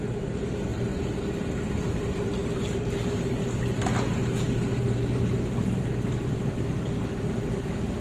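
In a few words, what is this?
running tap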